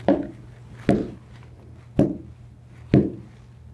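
Wooden chess pieces set down on a board, four separate knocks about a second apart as the pieces are moved back to an earlier position.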